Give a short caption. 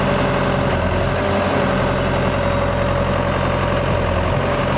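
Komatsu PW110 wheeled excavator's diesel engine running steadily while the hydraulics press the outriggers and dozer blade down to lift the machine.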